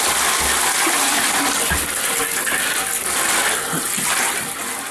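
Water spraying from a handheld shower head onto a raw turkey in a bathtub, splashing off the bird and its tray. It is a steady hiss that eases slightly and then cuts off suddenly near the end.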